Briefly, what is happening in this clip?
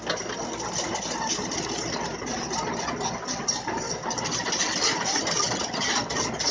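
Komatsu PC75UU mini excavator's diesel engine running steadily as the machine drives forward on its tracks and raises its arm.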